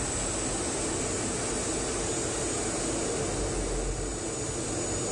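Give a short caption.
Loud, steady jet engine and airflow noise inside an F/A-18 Hornet's cockpit.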